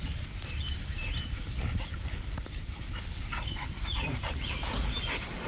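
Dogs giving a run of short, high-pitched cries in the second half, over a low rumble, with a few sharp clicks.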